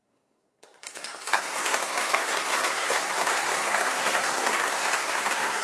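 Audience applause that starts about a second in and quickly builds to a steady, full clapping.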